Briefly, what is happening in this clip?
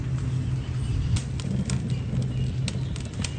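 Steak pinwheels sizzling and crackling on a grill under a low steady hum.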